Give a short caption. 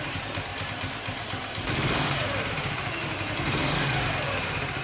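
Honda Chaly's small single-cylinder four-stroke engine running and revved again and again, each rev falling back. A light rattle, karakara, goes on through it, unchanged after the cam chain tensioner was refitted, which the owner takes to come from the cylinder head or cam chain area.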